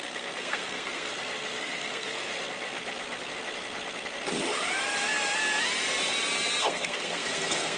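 Steady hum of engine assembly-line machinery. About halfway through, a motor-driven tool spins up in a rising whine for two or three seconds, then cuts off suddenly.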